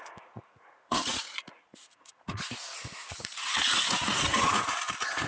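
Thin disposable plastic cups being handled: a sharp knock about a second in, then a few seconds of crackling plastic with many small clicks.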